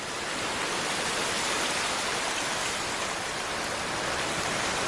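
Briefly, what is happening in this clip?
Small waves washing up onto a sandy beach.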